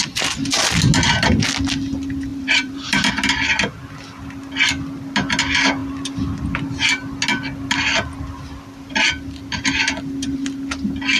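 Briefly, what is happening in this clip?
Irregular sharp metallic clicks and taps from hand work with tools at a car jacked up on a scissor jack.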